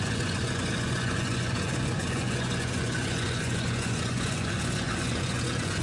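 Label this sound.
radial engine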